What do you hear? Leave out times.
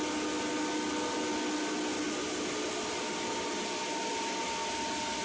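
Hammer mill running at steady speed: a loud, even rushing noise with a few steady whining tones from the spinning rotor and motor.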